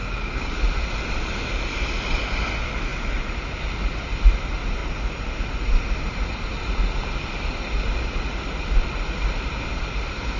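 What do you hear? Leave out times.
Small waves breaking and shallow surf washing over a sandy beach, a steady wash of sea noise, with wind rumbling and gusting on the microphone.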